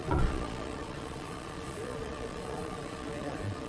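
Steady hum and hiss of machinery on a plastic injection-moulding factory floor, with two sharp knocks about a third of a second apart at the very start.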